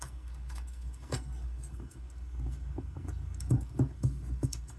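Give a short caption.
Light clicks and taps of hands handling sticker scraps and planner paper on a desk.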